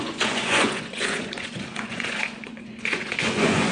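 Cardboard shipping box being torn and pulled open by hand: rough tearing and scraping in two spells, the first about half a second in, the second about three seconds in.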